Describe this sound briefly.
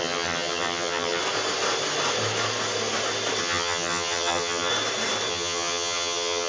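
Electric hand mixer whisking double cream in a glass bowl.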